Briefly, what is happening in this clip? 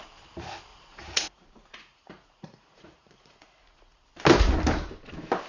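A large heavy lump of slime being handled, with small sticky clicks and smacks.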